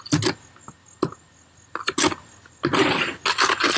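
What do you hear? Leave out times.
Tile mortar being mixed by hand in a plastic bucket, the acrylic admixture worked into the dry powder.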